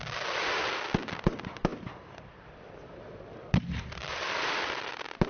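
Evolution Fireworks "The Branco" 30 mm firework cake firing its fire-pot shots: a sharp launch bang, then a hissing spray of sparks swelling for about a second and a half with a few cracks. A second bang and hiss come just under three and a half seconds in, followed by a quick cluster of cracks near the end.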